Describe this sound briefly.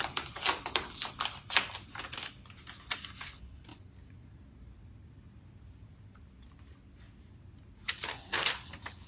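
A letter and its packaging being handled.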